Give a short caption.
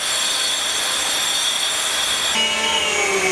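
Power tools running loud: an angle grinder cutting into a concrete floor.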